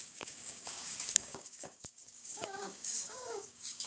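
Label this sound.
puppy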